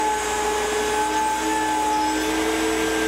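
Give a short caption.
Router spindle of a Legacy CNC machine running steadily: a faint, even whine with a few steady tones over a hiss.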